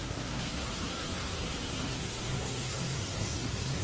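Steady outdoor background noise with faint high chirping calls through the middle and a louder short chirp at the very end.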